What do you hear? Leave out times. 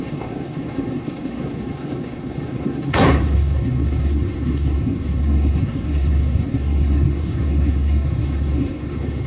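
Beef steak sizzling in a pan of melted butter and olive oil with whole garlic cloves, a steady frying hiss.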